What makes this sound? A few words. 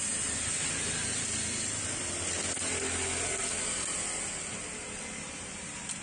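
vehicle engine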